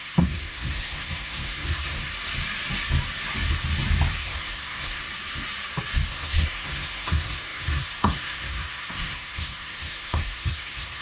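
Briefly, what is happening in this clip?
Chopped red onion sizzling as it fries in a nonstick pot.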